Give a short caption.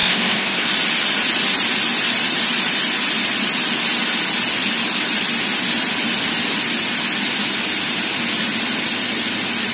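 Homogenizer for gas-cylinder bundles running: a steady hiss starts suddenly and slowly fades.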